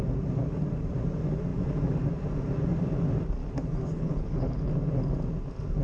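Steady wind buffeting on the microphone with low road rumble while riding along the street, dropping slightly near the end.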